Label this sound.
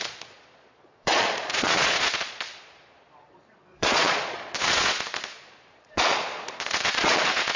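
fireworks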